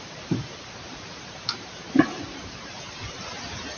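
A quiet room with faint handling of a small battery-powered signal generator box. There is one sharp little click a little under two seconds in, with a couple of soft brief sounds around it.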